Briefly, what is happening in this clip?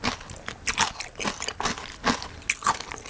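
Close-miked crunching and chewing of spicy napa cabbage kimchi, crisp and wet, in irregular dense clicks.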